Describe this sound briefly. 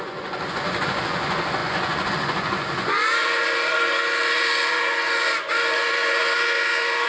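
Double-headed Shay geared steam locomotives working toward the listener with a dense, steady rumble of exhaust and running gear.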